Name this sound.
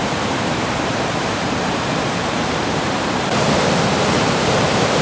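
waterfall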